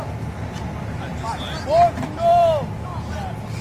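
Distant voices of players calling out across the field: two short shouts about two seconds in, the second one longer, over a steady outdoor background hiss.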